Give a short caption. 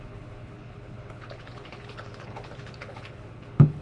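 A steady electric hum.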